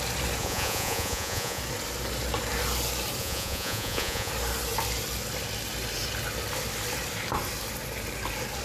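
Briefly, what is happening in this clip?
Chicken frying in spicy masala in a granite-coated pot: a steady sizzle as the pieces are stirred and turned with a wooden spatula, with a few scrapes and knocks.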